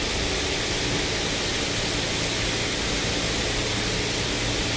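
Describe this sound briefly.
Steady background noise: an even hiss over a constant low hum, unchanging throughout.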